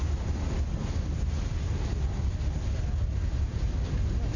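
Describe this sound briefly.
Freight train of covered hopper cars rolling past: a steady low rumble of steel wheels on the rails, with a few faint clicks.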